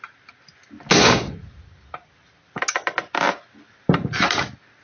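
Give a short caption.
Football cleats stomping on and beside a toy school bus: irregular thuds and knocks, with the toy clattering under the hits. Single stomps come with pauses between them in the first part.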